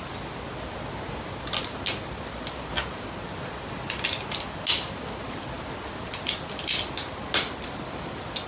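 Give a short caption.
Plastic Lego pieces being handled and pressed together.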